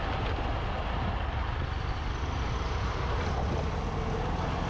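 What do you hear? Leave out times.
Motorcycle riding along a street: its engine running steadily under a low rumble of wind on the microphone, with surrounding road traffic.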